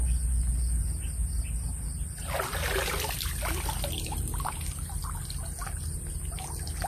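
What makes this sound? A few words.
water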